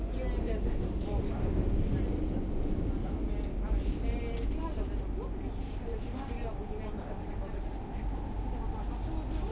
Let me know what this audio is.
A short ride in the Athens underground which took place on the 15th of July 2019.
People talking can be heard, the different announcements for each station, the door opening and closing etc.